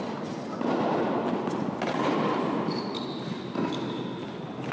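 Tennis ball struck back and forth by rackets in a rally, three sharp hits about a second or more apart, each echoing in an indoor tennis hall. Applause breaks out near the end.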